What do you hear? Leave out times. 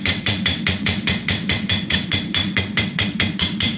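Steel hammer blows on a steel door-hinge leaf on an anvil.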